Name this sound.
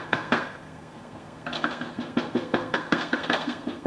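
cake tin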